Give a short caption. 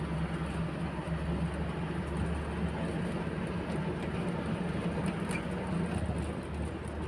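Bus engine droning steadily with road and wind noise, heard from inside the cabin.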